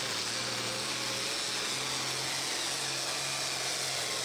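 International 1066 hot stock pulling tractor's engine running hard under load as it drags the weight sled down the track. The engine noise is loud and steady and holds its pitch.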